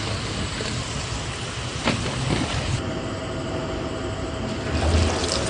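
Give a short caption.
Batter-coated pakoras deep-frying in hot oil in an aluminium karahi, a steady sizzle.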